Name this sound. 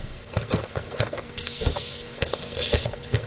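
marker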